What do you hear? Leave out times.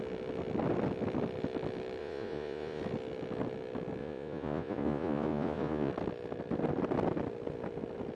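Motorcycle with a loud exhaust cruising at steady revs, its engine note holding one pitch. Wind noise gusts on the microphone now and then.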